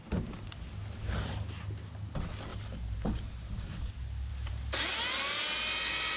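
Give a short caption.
Kobalt 18-inch corded electric chainsaw. A few knocks are heard as it is handled.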